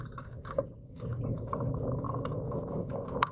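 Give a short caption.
Riding noise picked up by a handlebar-mounted camera: a steady rumble of tyres on pavement and wind, with constant small rattles and clicks from the mount and bike.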